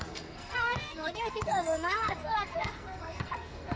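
Children's voices calling and shouting, high-pitched and gliding, with a regular thud about every 0.6 seconds cutting through them.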